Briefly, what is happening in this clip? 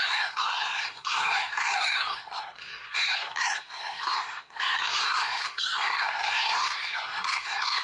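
A large flock of demoiselle cranes calling all at once: a dense, unbroken chorus of many overlapping honking calls.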